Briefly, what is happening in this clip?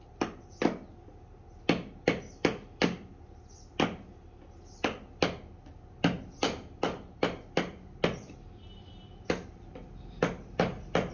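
A mallet striking a wood chisel to cut into a block of wood.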